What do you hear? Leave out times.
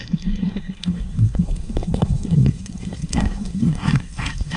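Muffled underwater sound picked up through a GoPro's waterproof housing.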